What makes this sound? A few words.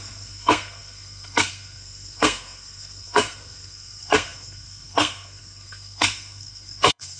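tool strikes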